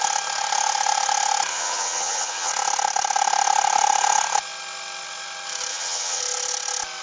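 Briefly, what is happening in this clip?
Milling machine cutting gear teeth into a metal gear blank with a disc-shaped gear cutter: a steady machine whine with several steady tones.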